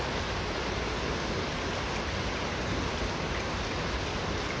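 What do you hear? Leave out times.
Rain falling steadily: an even hiss with no breaks.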